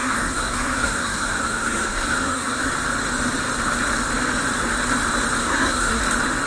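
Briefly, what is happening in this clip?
250 cc single-cylinder dual-sport motorcycle engine running steadily.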